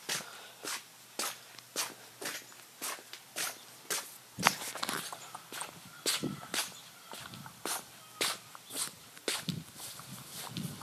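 Footsteps of a person walking at an even pace, about two steps a second, with a few heavier low thumps from the middle onward.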